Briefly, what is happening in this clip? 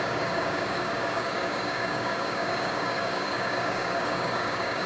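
Precision Matthews PM-935TV milling machine cutting steel with a high-speed-steel end mill: the steady hum of the motor and spindle under the noise of the cut.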